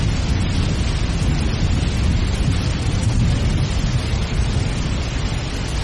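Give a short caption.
Steady rain falling.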